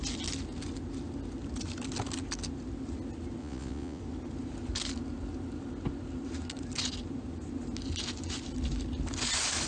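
Dry leaves, grass and twigs rustling and crackling as a grass-and-stick snare is handled on the forest floor, with louder crunching of leaf litter near the end. A steady low hum runs underneath.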